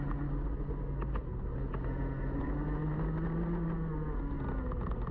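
A 125cc two-stroke TaG kart engine heard from its own onboard camera, running hard: its pitch climbs steadily along a straight, then drops about four and a half seconds in as the kart slows for the next corner.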